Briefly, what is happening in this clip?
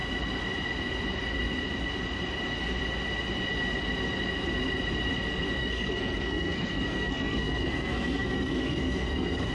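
Long Island Rail Road electric train pulling into an underground station platform.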